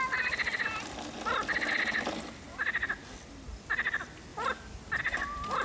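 A chorus of frogs calling: short croaks made of rapid pulses, each about half a second long, repeating roughly once a second.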